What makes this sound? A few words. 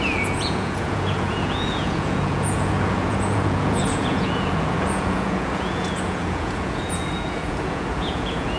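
birds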